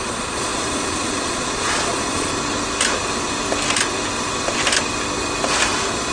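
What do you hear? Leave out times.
Pick-and-place machine running while picking up HDMI connectors: a steady mechanical hum with irregular sharp clicks and ticks, thicker in two bursts, as the head moves and grabs parts.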